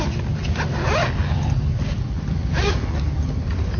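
Zipper on a fabric-covered hard-shell carrying case being pulled open around the case in three main rasping strokes, over a steady low rumble.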